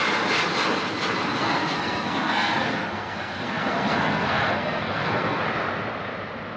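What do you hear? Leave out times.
Boeing 767-300's twin jet engines at takeoff power.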